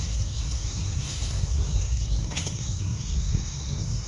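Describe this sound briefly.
Forest ambience.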